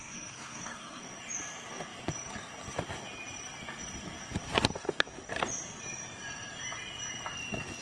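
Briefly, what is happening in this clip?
Paper instruction leaflet handled, giving a few sharp crinkles and taps.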